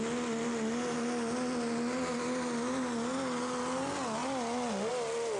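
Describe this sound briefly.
Engine of a pulling vehicle running hard at high, steady revs during a pull.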